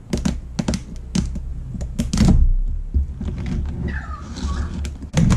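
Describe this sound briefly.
Cleaver chopping through the shells of Balmain bugs (slipper lobsters) on a wooden chopping board.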